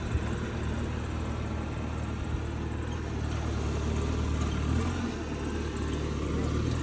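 An engine running steadily at a constant speed, a low, even drone.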